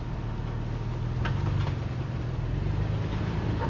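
Off-road vehicle engine running slowly in four-wheel-drive low through a mud hole: a steady low rumble that slowly grows louder, with two faint knocks.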